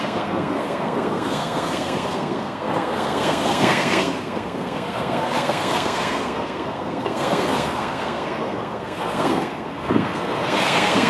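Sea waves breaking and washing onto the shore, the surf swelling and fading every few seconds, with wind on the microphone.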